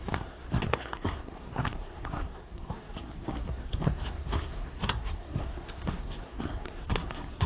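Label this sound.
footsteps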